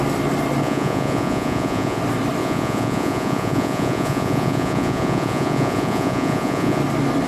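A steady low mechanical hum with a faint constant tone above it, holding an even level with no distinct knocks or clicks.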